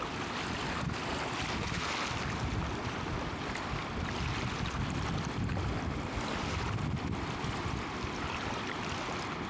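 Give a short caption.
Steady outdoor wind and water noise: wind buffeting the microphone and small waves washing on the river shore.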